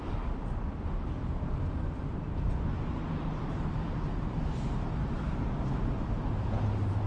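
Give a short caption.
Steady rumbling wind and road noise on the camera microphone while riding a bicycle through city streets, with traffic around.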